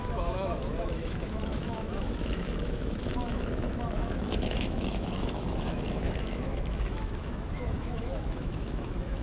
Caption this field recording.
"Sunday walk at railway station in Paris in the time of COVID19": Soundwalk, Sunday, October 18th 2020: Paris is scarlett zone for COVID-19 pandemic. Walking in the Gare de Lyon railway station before taking the train to Turin. Start at 1:12 p.m. end at 1:44 p.m. duration 32’12”, As binaural recording is suggested headphones listening. Path is associated with synchronized GPS track recorded in the (kmz, kml, gpx) files downloadable here: For same set of recordings go to: